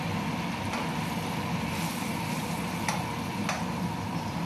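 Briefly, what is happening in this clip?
Chicken and sauce stir-frying in a hot pan, a steady sizzle over a constant mechanical hum, with a few short clicks of the utensil against the pan now and then.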